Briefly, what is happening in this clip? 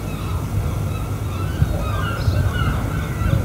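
Birds calling and chirping in the background, many short scattered calls, over a low steady hum.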